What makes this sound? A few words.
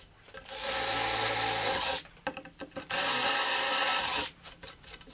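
cordless drill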